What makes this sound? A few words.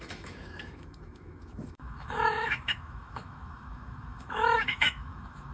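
cat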